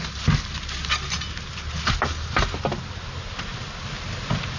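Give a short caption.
Digging by hand in stony soil: a few sharp, scattered knocks of tool and stone.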